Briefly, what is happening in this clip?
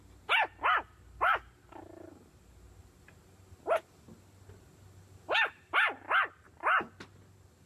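Yorkshire terrier puppy yapping in quick runs of three to six high-pitched barks.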